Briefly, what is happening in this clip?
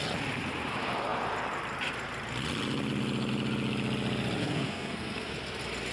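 1962 Chevrolet Impala Super Sport engine running and being revved.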